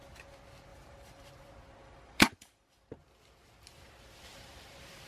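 A single sharp crack about halfway through, followed at once by a moment of dead silence and then a fainter click, over faint steady background noise.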